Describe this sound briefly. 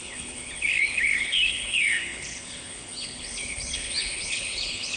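Rainforest birds calling in about five bouts of rapid chirps, over a steady high-pitched whine.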